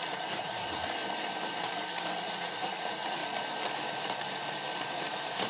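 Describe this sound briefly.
Thermomix TM6 food processor blending at speed 6: a steady, even whirring of the blade through a thick cream mixture in its lidded steel bowl.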